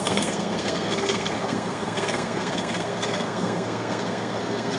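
Volvo B7TL double-decker bus with a 7.3-litre diesel engine cruising at speed, heard inside the upper deck: a steady engine drone and road noise, with irregular rattling from the bodywork.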